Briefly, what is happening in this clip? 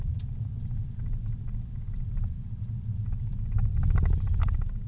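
Steady low rumble of a car's engine and tyres on pavement, heard inside the cabin while driving along.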